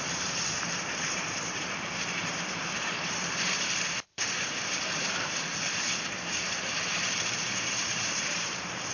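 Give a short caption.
Train running.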